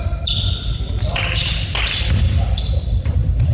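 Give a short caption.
A basketball game on a hardwood gym floor: ball dribbling and bouncing, sneaker squeaks and players' voices echoing in the hall.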